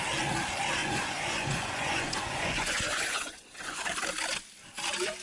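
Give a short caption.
Hand ice auger drilling into ice.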